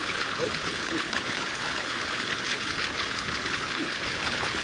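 Water splashing and lapping as a man and a capybara move about together in a lagoon: irregular small splashes over a steady hiss.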